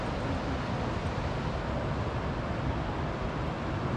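Creek water rushing over small falls and shoals: a steady, unbroken rush.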